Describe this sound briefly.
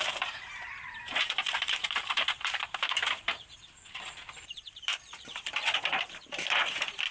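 A claw hammer tapping a nail through a rusty galvanized iron sheet, punching holes along its edge.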